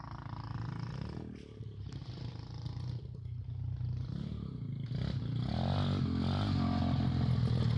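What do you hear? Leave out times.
Small dirt bike engine revving up and down over and over as it is ridden over rough wooded ground.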